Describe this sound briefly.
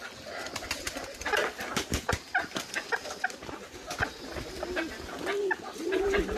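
Live roosters shut in a bamboo basket calling with short chirps.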